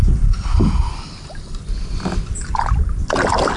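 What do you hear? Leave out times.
Water sloshing and splashing at the side of a kayak as a hooked bass is brought in, with scattered knocks and rustles of handling.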